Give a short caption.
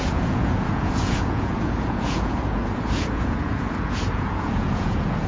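Steady low rumble of road traffic on a busy roundabout.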